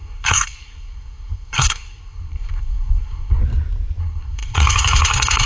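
Airsoft PPSh replica firing: two single shots about a second apart, then near the end a rapid full-auto burst lasting a little over a second.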